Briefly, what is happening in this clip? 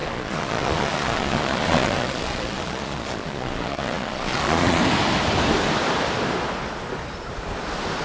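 Sea waves breaking and washing up a sandy beach.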